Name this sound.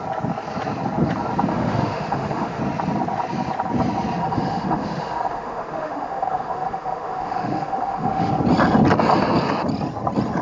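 wind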